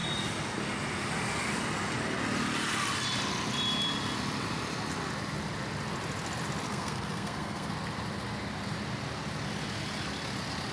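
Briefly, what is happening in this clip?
City street traffic: a steady hum of engines and tyres from motorcycles and cars, with several vehicles passing close by.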